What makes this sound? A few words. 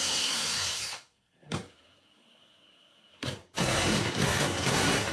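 power drill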